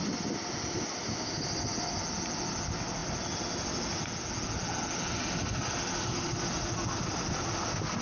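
Three-car set of KuMoYa 145 electric service cars approaching on the rails: a steady running noise of motors and wheels with a rough, uneven rumble, under a constant high-pitched pulsing buzz.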